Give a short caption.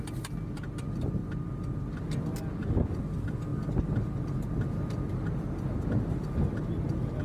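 Steady low rumble of a vehicle engine running, with a faint steady whine and scattered light ticks over it.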